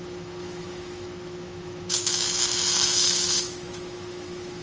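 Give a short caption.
Stick-welding arc tacking a steel saw blade onto a shovel blade.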